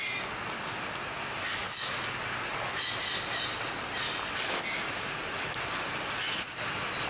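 Short, high bird chirps that drop slightly in pitch, repeating every second or few, over soft crunching footsteps on dry leaf litter.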